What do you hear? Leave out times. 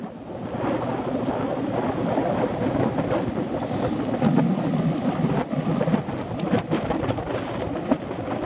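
Wind and riding noise on the microphone of a bike-mounted action camera as a bicycle rolls along a wet road in the rain: a steady, fluctuating rush.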